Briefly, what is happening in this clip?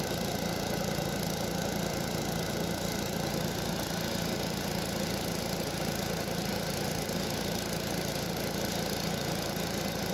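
Small engine of rail-welding equipment running steadily, with a constant hiss over it.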